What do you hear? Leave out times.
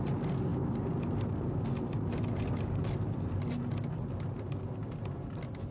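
Cabin noise of a Fiat Doblo cargo van on the move.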